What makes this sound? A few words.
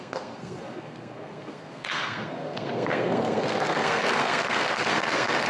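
baseball bat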